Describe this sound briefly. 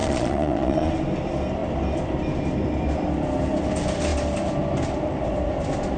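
CAF Urbos 3 tram running, heard on board: a steady electric whine from the traction drive over the rumble of the wheels.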